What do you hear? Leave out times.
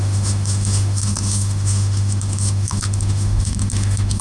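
Stiff, dry birch bark strips crackling and rustling as they are folded and tucked through one another by hand, with many small dry clicks and a few soft knocks.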